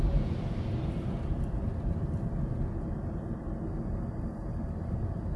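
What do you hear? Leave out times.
Steady low rumble of engine and tyre road noise inside a moving car's cabin.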